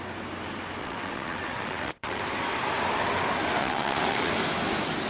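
Street traffic noise: a steady hiss that cuts out for an instant a little under halfway through, then swells louder for a couple of seconds.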